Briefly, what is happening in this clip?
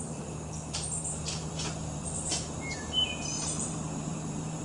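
Songbirds calling in short chirps and whistles over a steady high insect buzz and a low steady hum.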